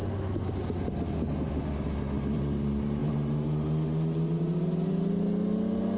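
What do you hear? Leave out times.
Motorcycle engine heard on board while riding.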